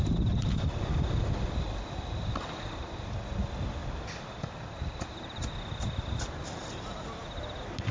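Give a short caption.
Insects trilling steadily at a high pitch.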